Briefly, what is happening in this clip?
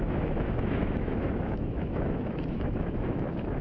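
Wind buffeting an action camera's microphone as a mountain bike rolls fast down a dirt singletrack, mixed with tyre rumble and many small rattles and clicks from the bike over the rough ground.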